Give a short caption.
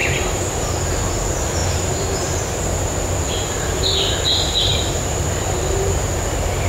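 Forest ambience: a steady high-pitched insect drone over a low rumble, with scattered short bird chirps.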